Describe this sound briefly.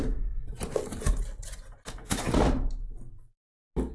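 Sealed cardboard shipping case being opened by hand.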